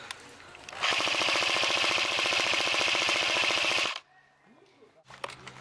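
Airsoft M60 machine gun firing one continuous full-auto burst of about three seconds, a rapid, even rattle that cuts off abruptly.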